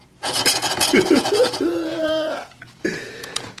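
A person's voice making a rasping, drawn-out sound without words, starting about half a second in, bending in pitch and ending on a held note, followed by a few faint clicks.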